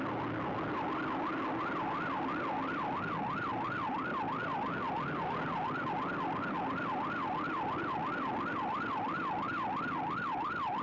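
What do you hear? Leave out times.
Police car siren in a fast yelp.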